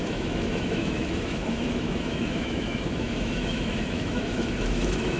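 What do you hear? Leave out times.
Freight train of gondolas and tank cars rolling steadily past a grade crossing: a continuous rumble of steel wheels on rail, heard from inside a car.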